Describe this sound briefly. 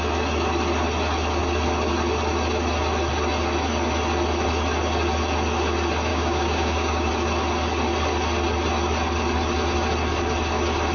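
Metal lathe running steadily with a constant low hum.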